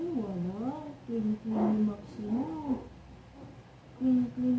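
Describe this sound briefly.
A woman humming a slow, wandering tune in a low voice, sliding up and down between a few held notes.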